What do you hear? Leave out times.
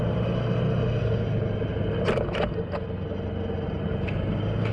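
A jeepney's engine runs as the vehicle drives through city streets, over steady road noise. The engine note rises and falls several times with the driving.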